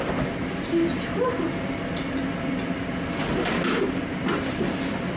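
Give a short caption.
A few sharp knocks and clicks of kitchen cupboard doors and items being handled.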